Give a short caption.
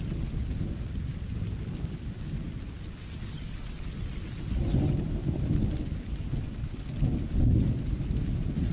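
Thunderstorm.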